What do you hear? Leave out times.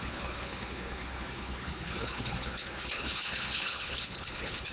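Diesel tipper truck's engine running steadily while the tipper body is raised.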